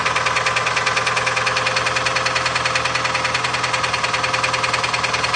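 Toyota 2AZ 2.4-litre four-cylinder engine running with a fast, steady, rhythmic knocking from the bottom end. This is rod knock: worn connecting-rod bearings leave too much clearance on the crankshaft.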